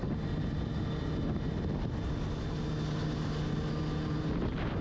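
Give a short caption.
Jet ski engine running steadily under way: a constant low hum over a broad hiss of wind and water.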